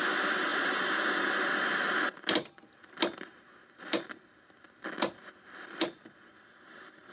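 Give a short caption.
A click.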